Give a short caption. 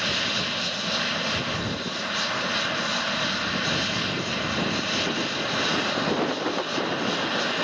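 Challenger MT775E rubber-tracked tractor working hard under load as it pulls a ten-furrow reversible plough through stubble: a heavy diesel engine running steadily with a dense mechanical din, growing louder as the tractor comes close.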